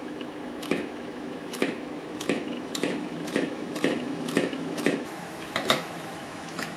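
A series of faint, light taps and clicks on a tabletop, about ten of them at roughly half-second spacing, from hands handling small objects.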